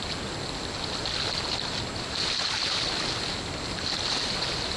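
Small waves lapping and splashing against a rocky shoreline, with a few louder splashes about one and a half and two and a half seconds in and again near the end, over light wind.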